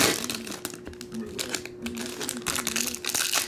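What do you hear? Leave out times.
Foil wrappers of Topps Chrome trading-card packs crinkling and tearing as the packs are ripped open and handled, an irregular, crackly rustle that comes and goes.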